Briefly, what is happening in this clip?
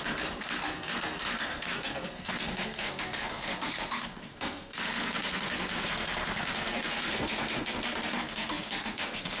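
Two metal spatulas rapidly chopping and scraping on the metal cold plate of a fried (rolled) ice cream machine, breaking Kit Kat, Oreo and strawberry into the freezing ice cream base. A fast, continuous clatter of strikes with a few brief pauses.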